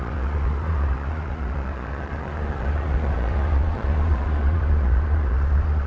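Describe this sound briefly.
Road traffic driving past close by.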